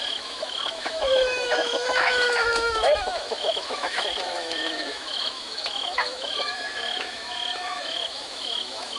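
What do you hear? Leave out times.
Domestic chickens clucking.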